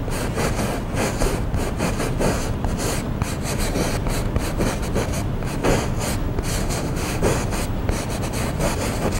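Bristle brush scratching on canvas in short, quick repeated strokes as oil paint is blended, the strokes stopping just before the end.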